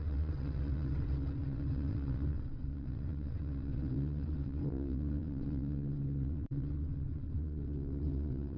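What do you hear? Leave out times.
Ford Mustang GT's V8 exhaust running under way as the convertible cruises with the top down, its note stepping up and down a few times with throttle, over steady wind and road noise.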